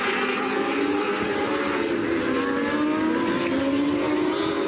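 Several TQ midget race cars running flat out around the oval. Several engine notes overlap, and each rises and falls in pitch as the cars circle.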